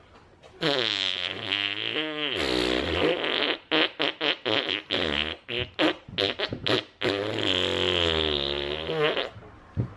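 A man blowing raspberries against a baby's cheek: loud, fart-like lip buzzing. A long buzz about a second in, then a quick run of short choppy buzzes, then another long buzz that stops just before the end.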